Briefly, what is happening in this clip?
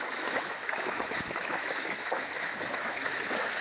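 River water rushing steadily past wading legs, with many small splashes close by.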